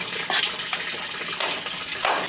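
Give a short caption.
Cleaver chopping a plucked duck into pieces on a wooden cutting board.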